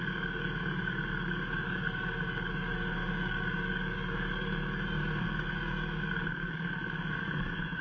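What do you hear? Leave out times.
Motorcycle engine running steadily while riding at an even cruising pace, its pitch almost constant.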